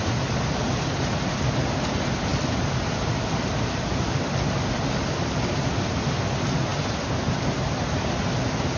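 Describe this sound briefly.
Steady rushing of flowing water, a constant even roar with no breaks.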